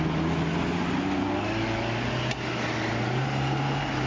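Toyota Land Cruiser's engine pulling under load as it climbs a steep dirt bank, revs held fairly steady, with one sharp knock about two and a half seconds in.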